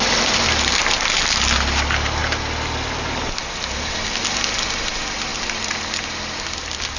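A car's tyre slowly rolling onto stacked polystyrene foam slabs and crushing them, giving a dense, continuous crackling, over the low, steady hum of the car's engine.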